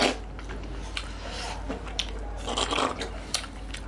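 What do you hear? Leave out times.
Close-miked eating of fish curry, fried fish and rice by hand: wet chewing and biting with many small, irregular clicks, and a few louder mouthfuls.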